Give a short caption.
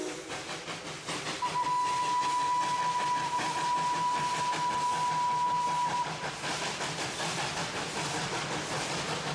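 A steam locomotive's chime whistle blows one long multi-note blast with a hiss.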